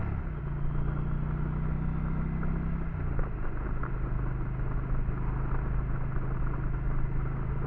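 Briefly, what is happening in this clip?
Motorcycle engine accelerating through the gears, heard through a smart helmet's built-in microphone: its pitch climbs and drops back at each upshift, several times over.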